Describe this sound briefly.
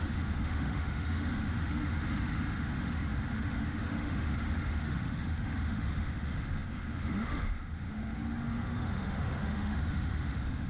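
Enduro dirt bike engine running at speed, loud and steady.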